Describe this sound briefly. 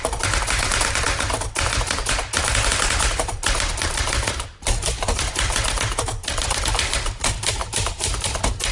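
A large typewriter being typed on: rapid runs of key strikes, broken by four short pauses.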